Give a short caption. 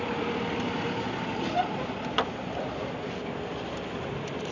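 Motorcade of large passenger vans and an ambulance driving past on the street: steady engine and tyre noise, with voices in the background.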